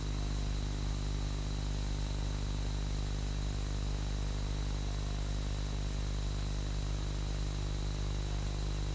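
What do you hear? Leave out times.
Steady electrical hum and hiss with a faint high whine, unchanging throughout, with no other sound: the noise floor of a film transfer without a soundtrack.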